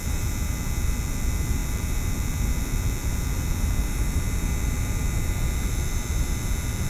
bicycle-parking area2
愛知 豊田 noize
18 July 2010